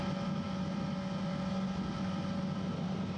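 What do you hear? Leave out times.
A vehicle's engine running under way.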